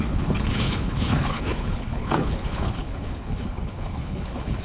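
Wind buffeting the microphone over the steady low hum of the boat's idling twin Mercury outboard engines.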